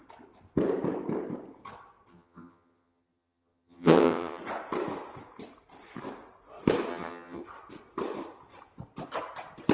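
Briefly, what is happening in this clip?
Tennis rally: a ball struck by rackets and bouncing on the court.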